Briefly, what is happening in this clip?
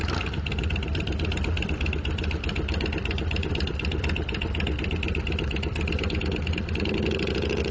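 Harley-Davidson V-twin motorcycles idling with an uneven, loping pulse, one of them with a loud exhaust.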